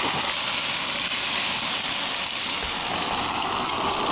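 Thin marinated asada steak sizzling in a cast iron skillet over a camp stove: a steady frying hiss.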